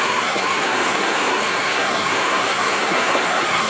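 Exhaust fans running steadily, a constant rushing noise with a faint steady whine.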